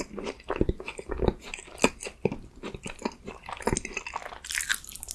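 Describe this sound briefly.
Close-miked biting and chewing of a strawberry cream tart: the crisp pastry shell crunches and crackles irregularly between soft, wet chewing of the cream.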